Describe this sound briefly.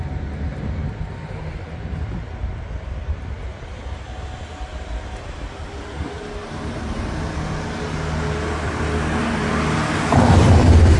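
Road traffic going by: a steady low rumble of engines and tyres.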